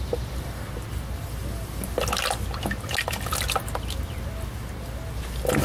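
Water dripping and splashing as cut nopal pieces are lifted from a crate of soaking water and dropped back in, the water already thickening with mucilage; a cluster of splashes comes about two seconds in, another around three seconds, and more near the end.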